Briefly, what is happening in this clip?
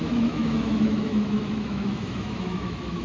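Interior of an Alstom NS-93 rubber-tyred metro car running between stations: a steady low rumble of the running gear.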